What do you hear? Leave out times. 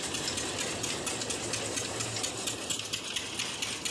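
Engine-driven groundnut thresher running steadily: a continuous engine drone with a fast, even mechanical beat.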